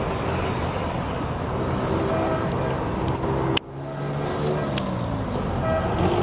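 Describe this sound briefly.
Street traffic.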